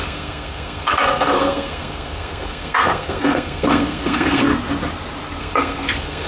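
Metal carriage lantern knocking and clinking against its brass wall bracket as it is lifted and slotted into place: about six short clatters spread over several seconds, some with a brief metallic ring.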